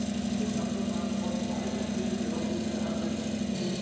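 Large-scale RC self-propelled howitzer model driving, giving a steady, loud engine-like drone. A faint high whine, falling in pitch, comes in near the end.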